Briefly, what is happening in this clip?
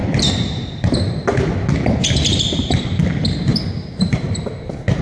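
Basketballs bouncing repeatedly on a hardwood sports-hall floor during dribbling drills, mixed with short high squeaks of trainers on the boards, echoing in the large hall.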